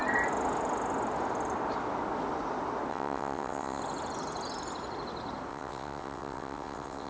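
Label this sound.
cat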